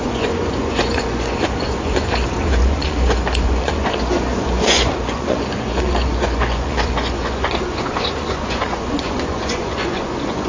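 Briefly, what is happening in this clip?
Close-miked chewing of a mouthful of rice, salted fish and raw leaves, with wet mouth clicks and small crunches throughout.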